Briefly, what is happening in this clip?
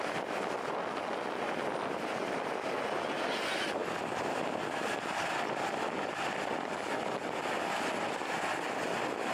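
Shantui crawler bulldozer's diesel engine working under load as the machine pushes sand, a steady heavy mechanical noise with no pauses.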